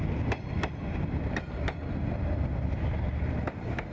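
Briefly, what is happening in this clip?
Empty Vietnam Railways passenger coaches rolling past close by. A steady rumble runs throughout, with repeated clacks as the wheels cross the rail joints.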